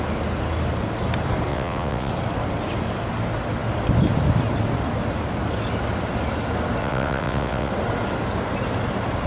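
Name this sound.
diesel locomotive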